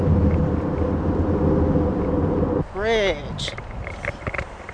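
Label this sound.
car interior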